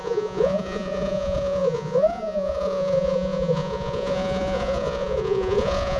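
Brushless motors of a 6S FPV quadcopter (Emax LS2207 with Gemfan Hurricane props) whining, the pitch swooping down and back up twice in quick succession near the start as the throttle is chopped and punched, then wavering up and down with the throttle through turns.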